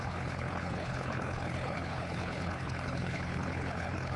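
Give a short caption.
Ford tractor with a Select-O-Speed transmission, its engine running steadily at road speed, heard from the driver's seat.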